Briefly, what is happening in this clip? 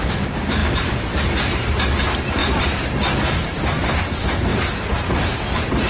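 Loaded coal hopper cars of a long freight train rolling past at steady speed, their steel wheels clacking over rail joints. A loud, continuous rumble is broken by rapid, irregular clicks.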